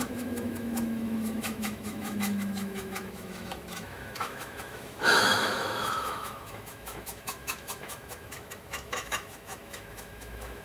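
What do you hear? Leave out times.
A flat paintbrush dabs and scratches over a plastic scale-model tank hull, making quick light clicks and rubbing.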